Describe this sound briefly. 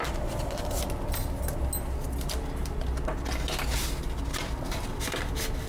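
Banknotes, a pen and a paper cash envelope being handled on a table: light rustles with scattered taps and clicks.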